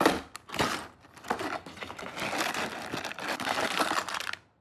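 Cardboard box tab pushed in and torn open with a few sharp cracks, then plastic parts bags crinkling as they are handled, stopping shortly before the end.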